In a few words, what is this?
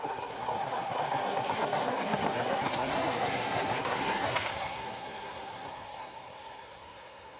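train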